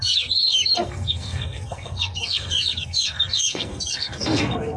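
Newly hatched chicks peeping: a fast, continuous run of short, high chirps from several chicks at once, with a brief scuffling noise about four and a half seconds in.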